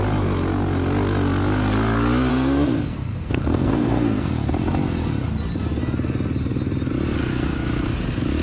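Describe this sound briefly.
Off-road vehicle engine running hard under throttle, its pitch rising and falling again and again as it is revved and eased off.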